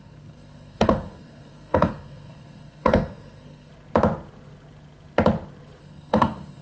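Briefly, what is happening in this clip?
Gerbil thumping its hind feet on the floor of its plastic cage.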